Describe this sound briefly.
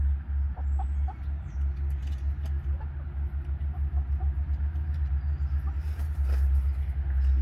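Low, unsteady rumble of wind buffeting the microphone, with a few soft, faint hen clucks.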